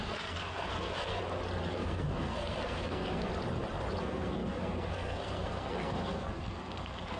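Boat under way: a steady low engine hum under the noise of rushing, splashing water.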